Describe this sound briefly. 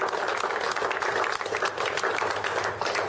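A group applauding: many hands clapping close by in a dense, steady patter.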